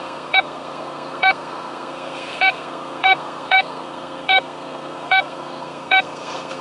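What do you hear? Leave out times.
Quest Q20 metal detector giving about a dozen short, same-pitched beeps at irregular intervals as its coil is swept over sand, signalling buried targets.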